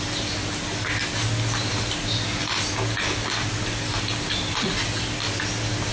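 Close-miked mouth sounds of eating soft ice cream: irregular small wet clicks and smacks of lips and tongue, with a steady low hum underneath.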